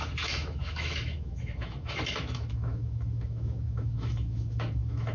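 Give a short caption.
Short clicks, knocks and rustling of the Jeep Wrangler's rear hardtop window glass being handled and fitted into its hinges.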